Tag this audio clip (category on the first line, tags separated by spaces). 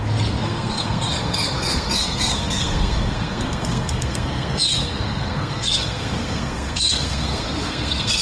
Soundscapes > Urban
3D ambisonics binaural birds spatial